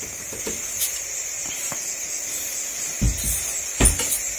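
A few faint taps, then two dull knocks about three and four seconds in, from a metal corner bracket and aluminium edge trim being handled against a plywood hardcase panel. A steady hiss runs underneath.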